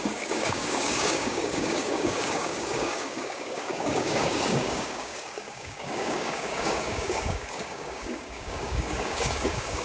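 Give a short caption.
Asian elephant splashing and wallowing in a muddy pond, water sloshing and surging unevenly.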